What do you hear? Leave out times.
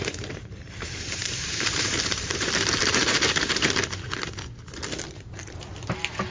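Crinkling and rustling of a small MRE sugar packet and a plastic hot-beverage bag as the sugar is shaken into the bag.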